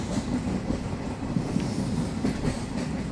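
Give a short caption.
Passenger train running at speed: a steady rumble of the carriages with irregular clatter from the wheels and coaches.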